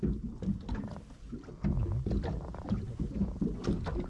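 Small waves slapping and lapping against the hull of a boat on the water, making irregular low knocks.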